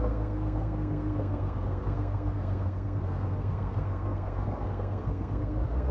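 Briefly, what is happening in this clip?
Kawasaki SX-R 1500 stand-up jet ski's four-cylinder four-stroke engine running steadily underway, with water rush and wind buffeting the microphone.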